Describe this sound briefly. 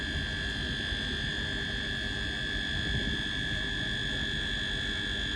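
ScotRail Class 385 electric train standing at the platform, its onboard electrical equipment giving a steady high-pitched whine over a low rumble.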